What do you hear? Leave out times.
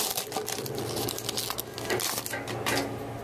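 Foil wrapper of a trading card pack being torn open and crinkled by hand.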